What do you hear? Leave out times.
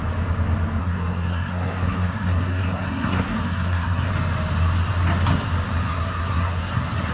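Heavy diesel engines of a CAT 320D RR excavator and dump trucks running steadily at work.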